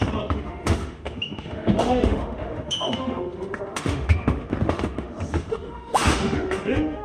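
Badminton rally: sharp racket strikes on the shuttlecock and thuds of players' shoes on the gym floor, with voices in a large echoing hall.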